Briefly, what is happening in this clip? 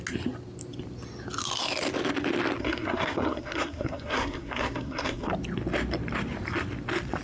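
Close-up eating sounds of pani puri: crisp hollow puri shells being bitten and crunched.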